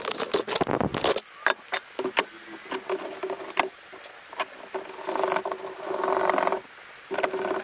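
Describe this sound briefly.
Ratchet wrench clicking in quick runs as the bolts of a metal roof-rack bracket are tightened down, with further scattered metallic clicks and scrapes.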